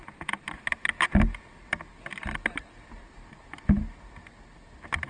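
Wind buffeting an action camera's microphone in tandem paraglider flight, with irregular clicks and rustles from the harness and camera mount. Two heavier thumps come about a second in and again about three and a half seconds in.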